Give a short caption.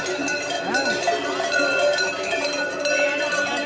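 Many large cowbells clanging together without pause, worn by masked carnival figures walking in procession.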